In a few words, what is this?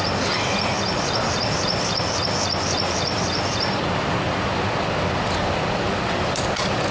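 shotgun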